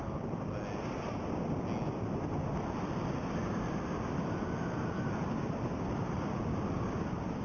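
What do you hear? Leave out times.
Loud, steady rushing noise of a powered paraglider in flight, heard from the pilot's harness, with wind buffeting the camera microphone.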